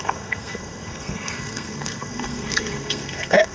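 A person quietly chewing a mouthful of tough, rubbery sea hare fried rice, then one short, sudden throat sound about three and a half seconds in as he starts to gag.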